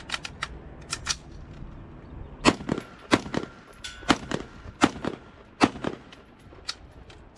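AR-15-style rifle fired in single, evenly paced shots. Five loud shots come about three-quarters of a second apart from about two and a half seconds in, with fainter shots before and after.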